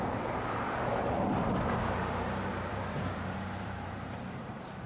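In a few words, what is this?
car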